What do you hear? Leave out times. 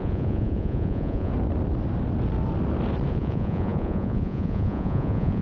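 Loud, steady drone of a small single-engine propeller plane's engine, with rushing air and wind buffeting the microphone inside the cabin.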